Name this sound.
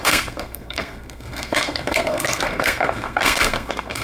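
plastic packaging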